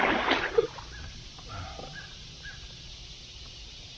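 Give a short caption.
Short bursts of shallow water splashing and sloshing around a kayak.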